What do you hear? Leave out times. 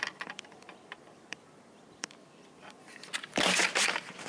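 Footsteps and crackling in dry grass and leaves, with scattered clicks from handling a plastic pump-action water gun.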